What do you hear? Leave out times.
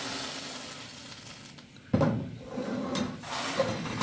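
Batter poured into a hot pan on a gas stove sizzles loudly at once.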